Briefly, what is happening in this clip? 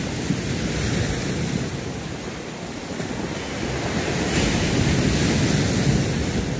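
Sea waves washing onto the shore.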